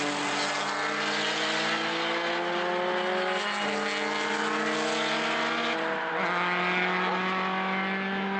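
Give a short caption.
Several historic single-seater formula racing cars at racing speed, their engines overlapping. Each engine's pitch climbs steadily, drops back at a gear change and climbs again.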